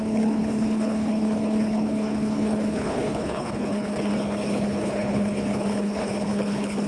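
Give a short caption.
Inboard ski boat engine running steadily at speed while towing a skier, over a rush of wind and water.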